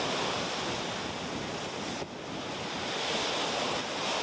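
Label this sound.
ocean surf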